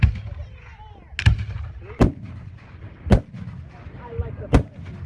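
Aerial fireworks bursting overhead: five sharp bangs about a second apart, over a low rumble.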